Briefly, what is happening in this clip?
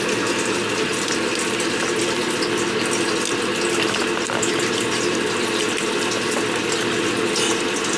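Steady running water.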